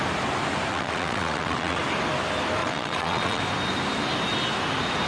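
A pair of ALCo diesel locomotives working hard as they accelerate away from a station halt, heard from a distance as a steady rumble.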